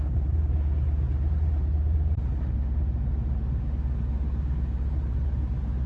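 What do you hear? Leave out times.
Towboat's engine running steadily under load while towing a disabled boat on a tow line.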